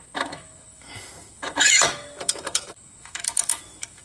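Metal parts of a go-kart torque converter's driven pulley being handled and fitted back together: irregular clicks and clinks, with a louder scrape ending in a sharp clank about two seconds in.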